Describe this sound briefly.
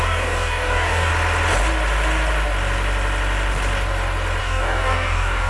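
Everun ERS45 skid steer loader's four-cylinder Yanmar 4TNV94 diesel engine running steadily.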